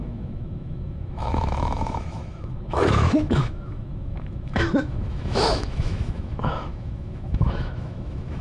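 A person coughing in fits: a quick run of about three coughs around three seconds in, two more near five seconds, then a few weaker ones.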